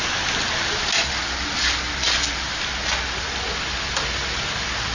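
Carriage door of a battery-powered mall train shut with a thump, followed by a scattering of sharp clicks and knocks, the loudest about a second in, over a steady low hum.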